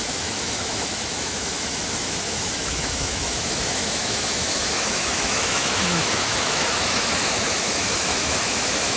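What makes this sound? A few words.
waterfall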